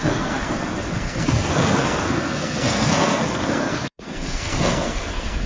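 Steady wind noise buffeting the microphone, rumbling and rough, with a brief complete dropout a little over three and a half seconds in.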